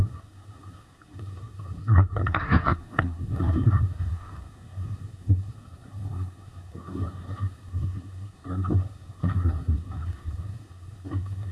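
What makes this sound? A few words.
boat hull water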